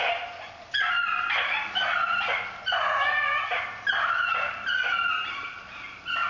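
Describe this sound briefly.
Beagle hounds baying on a rabbit chase.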